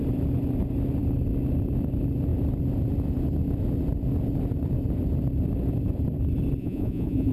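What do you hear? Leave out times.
Moto Guzzi motorcycle engine pulling up through the gears.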